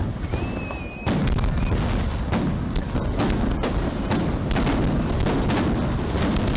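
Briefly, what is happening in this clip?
Aerial firework shells bursting in a rapid barrage: dense, overlapping bangs and crackle, very loud.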